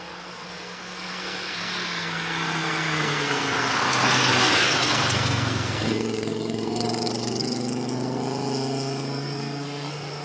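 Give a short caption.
Rally car engine running hard on a gravel stage.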